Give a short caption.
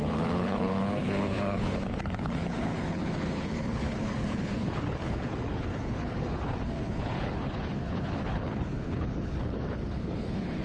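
Motorcycle engine running under way, over a loud steady rush of noise. Its pitch climbs and falls several times as it revs up and eases off.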